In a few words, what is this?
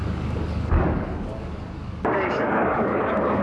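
explosion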